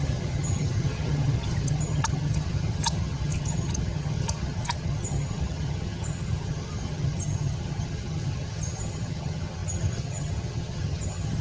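Steady low rumble of outdoor background noise, with short, very high chirps recurring every second or so. Three or four sharp clicks come in the middle.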